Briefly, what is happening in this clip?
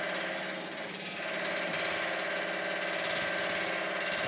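Whiting Quickwork power hammer running, its ram hammering rapidly and continuously on 16 gauge sheet metal as the metal is worked between the dies.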